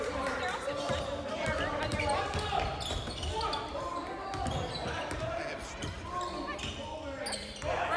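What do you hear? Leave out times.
Basketball being dribbled on a hardwood gym floor during a game, the ball's repeated bounces echoing in the hall, under the steady talk and shouts of spectators close by.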